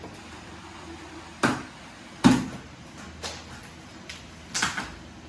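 Plastic packing straps on a wrapped wooden crate being cut with hand cutters: four sharp snaps about a second apart, the loudest about two seconds in, with rustling of the plastic film.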